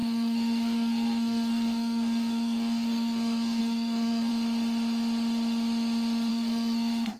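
Parkside PHLGA 20-Li A1 cordless heat gun running at 550 °C: a steady hum from its fan motor with a faint hiss of air, stopping abruptly near the end.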